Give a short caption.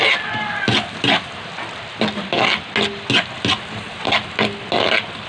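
Garlic and onion frying in butter in a wok, with a steady sizzle.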